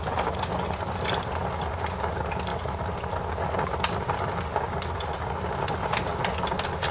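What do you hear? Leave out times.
Wood fire crackling in a fireplace: irregular sharp pops and snaps over a steady hiss and low rumble.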